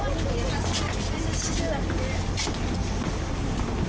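Outdoor night ambience: a steady low rumble, faint distant voices in the first second and again near the middle, and a few sharp clicks.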